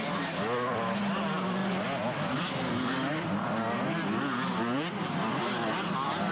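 Several two-stroke motocross bikes running hard together, their engine pitches rising and falling over one another as the riders work the throttles.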